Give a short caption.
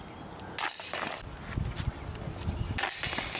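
Disc golf basket chains rattling as discs strike them.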